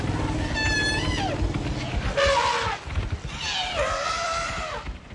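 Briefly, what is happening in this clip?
Men shouting and yelling in loud bursts.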